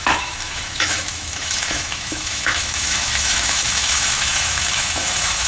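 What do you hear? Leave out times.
Onions and ginger-garlic paste sizzling in mustard oil in an iron kadhai while a ladle stirs them, scraping and knocking against the pan.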